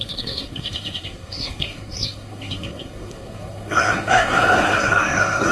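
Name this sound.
songbird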